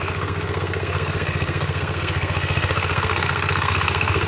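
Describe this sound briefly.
Small engine of a homemade tracked vehicle running steadily as it pulls a plough through the soil, with some clatter.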